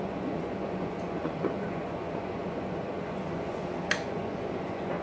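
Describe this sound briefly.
Steady low room hum.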